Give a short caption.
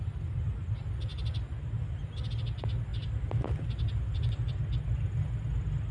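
Calling insects.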